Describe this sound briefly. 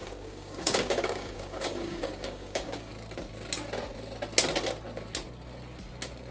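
Two Beyblade X spinning tops clash and clatter in a plastic stadium after launch, making rapid rattling hits.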